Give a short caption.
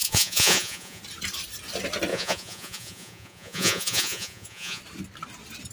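Dry twigs and stalks rustling and crackling in uneven bursts as they are handled and pushed into a mud wood-fired stove.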